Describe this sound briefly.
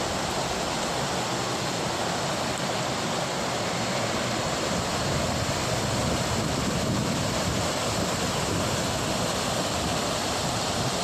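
River water rushing in shallow rapids over smooth rock slabs, a steady loud rush.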